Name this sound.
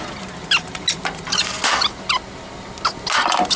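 trailer plug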